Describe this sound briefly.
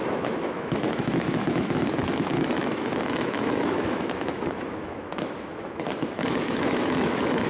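Aerial fireworks display.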